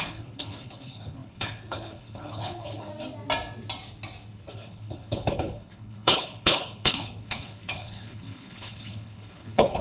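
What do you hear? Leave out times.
Metal spatula scraping and knocking in a wok as scrambled egg fries with a light sizzle. The strikes come irregularly.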